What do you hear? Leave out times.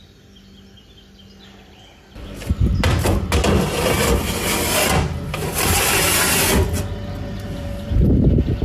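A few faint taps.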